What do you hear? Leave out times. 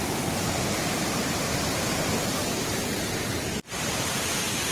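Dhuandhar Falls on the Narmada river.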